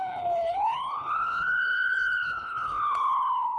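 Emergency vehicle siren wailing: its pitch slides slowly down, swings back up about half a second in, then slides down again, fading away near the end.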